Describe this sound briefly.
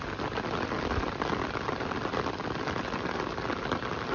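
Steady outdoor water noise, a dense even hiss of water with a fine pattering texture.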